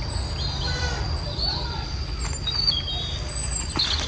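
A few short bird chirps over a steady low outdoor rumble and a thin, steady high-pitched whine.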